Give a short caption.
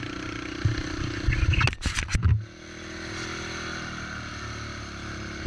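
Race quad's engine running at low revs as it rolls slowly along a dirt track.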